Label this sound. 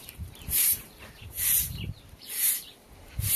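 hand tool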